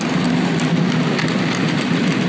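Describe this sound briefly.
N scale model freight train rolling past on the track: a steady rolling rumble from the wheels and running gear, with many small scattered clicks from the cars' wheels on the rails.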